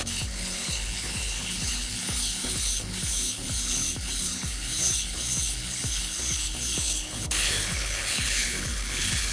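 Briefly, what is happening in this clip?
Angle grinder disc grinding against the rusty steel head of a cross peen hammer held in a vise, a steady abrasive grinding of metal.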